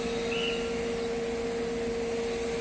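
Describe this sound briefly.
Large crawler crane's diesel engine running steadily while it lowers a heavy load, a humming drone.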